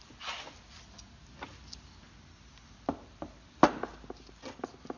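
Small metal clicks and knocks as brake pad clips are pressed into a brake caliper bracket and the bracket is handled on a wooden workbench. There is a rustle about half a second in, the sharpest click a little after three and a half seconds in, and then a run of light clicks.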